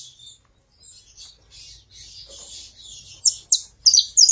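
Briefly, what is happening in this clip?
Saffron finch calling: quick runs of sharp, high, downward-slurred chirps in four bursts.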